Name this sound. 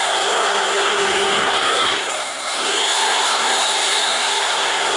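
electric knife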